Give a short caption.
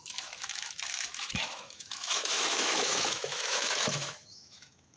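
Rustling and scraping of movement over dry leaves and rock, in long noisy stretches.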